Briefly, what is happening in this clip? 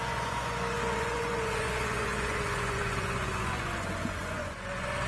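Small motor of a homemade toy tractor running under load.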